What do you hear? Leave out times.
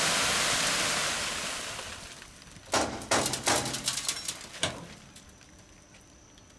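Bulk suction material pouring out of a VacTrailer S4 vacuum unit's collection container into a 1 cubic metre big bag.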